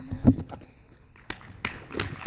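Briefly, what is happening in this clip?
A brief laugh and a sharp thump.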